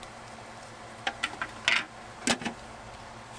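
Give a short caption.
Scattered sharp knocks and clicks of kitchen tools over a steady low hum, ending with a short run of metallic clanks as an aluminium pizza peel is handled on the counter.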